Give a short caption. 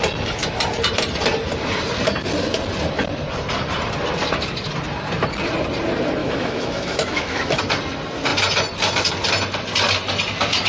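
Freight cars rolling past at close range: a steady rumble of steel wheels on rail, broken by frequent sharp clicks and clanks as the wheels cross rail joints.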